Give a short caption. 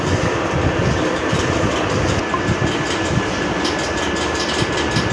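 Steady rumbling background noise with irregular low pulses and a faint steady hum.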